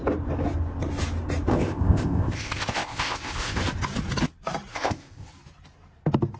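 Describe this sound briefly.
Soft paper tissue packs and toilet paper being handled and set into a clear plastic box and holders: crinkly rustling with light clicks and taps.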